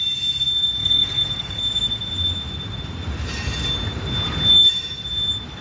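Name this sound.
freight train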